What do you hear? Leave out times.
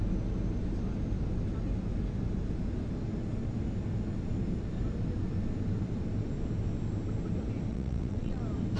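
Steady cabin rumble of an Airbus A340-300 on approach, heard from a seat beside the wing: low engine and airflow noise from its CFM56-5C turbofans, with faint whistling tones that drift slowly in pitch.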